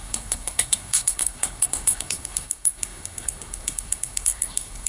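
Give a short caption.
Small hard plastic model-kit parts clicking as they are pressed and snapped together.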